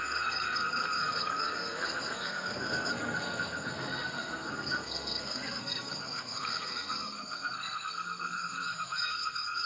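Steady night chorus of crickets: shrill, fast-pulsing trills at several pitches, easing off a little in the second half.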